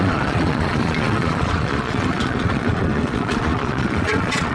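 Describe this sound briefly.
Two-wheel walking tractor with steel cage wheels running steadily as it ploughs, growing louder as it comes closer.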